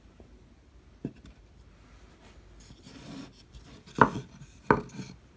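Carved pine pieces of a razor holder handled on a wooden workbench: a light knock about a second in, a short scrape, then three sharp wood-on-wood knocks in the second half as the pieces are set down, the first the loudest.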